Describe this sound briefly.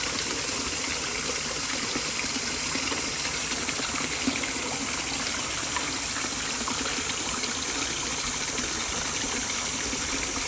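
Running water of a stream, a steady, even flow.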